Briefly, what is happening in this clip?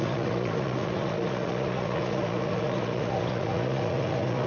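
Reef aquarium's pumps running.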